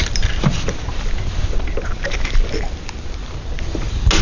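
Rough rustling and small clicks from a freshly caught crappie being handled close to the microphone, over a low rumble, with one sharp click about four seconds in.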